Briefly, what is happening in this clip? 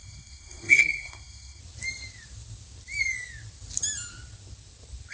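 Two-week-old kittens mewing.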